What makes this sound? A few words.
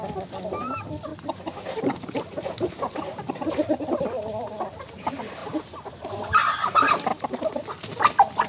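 chicken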